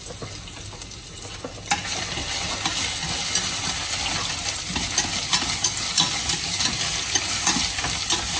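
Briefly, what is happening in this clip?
Small whole crabs sizzling in hot oil in a pan while being stirred with chopsticks.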